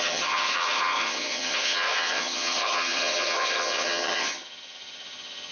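Air-powered needle scaler (needle gun) chattering against a rusty steel wheel rim, knocking off the rust. It stops suddenly about four seconds in, and a much fainter steady noise remains.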